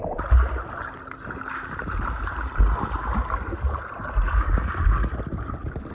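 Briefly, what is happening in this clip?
Water noise picked up by a camera in a fish pond.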